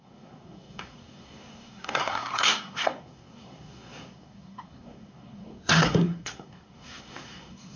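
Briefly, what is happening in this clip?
Iron Man Nerf dart blaster firing.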